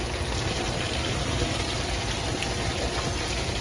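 Chicken karahi simmering in its pan, a soft steady bubbling and sizzling as the oil separates to the top, the sign the curry is nearly done. A sharp clack sounds near the end.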